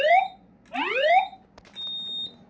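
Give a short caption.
Fire-alarm voice-evacuation speaker strobe sounding the rising 'whoop' alert tone after a manual pull station has been activated, the signal to evacuate.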